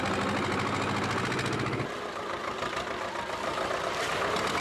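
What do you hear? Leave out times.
Tractor engine running under load and revving, its pitch rising and falling.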